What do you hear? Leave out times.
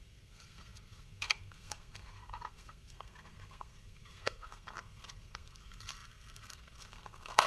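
Hands handling a thin cardboard product box.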